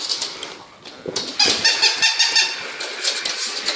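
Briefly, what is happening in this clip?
A battery-powered walking toy dog running: its small motor and gears whir with a rapid, even clicking.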